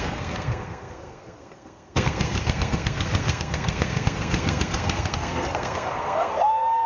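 Fireworks: one sharp bang that fades away, then about two seconds in a sudden dense barrage of rapid-fire crackling reports, like machine-gun fire. Rising and falling whistles sound over the barrage near the end.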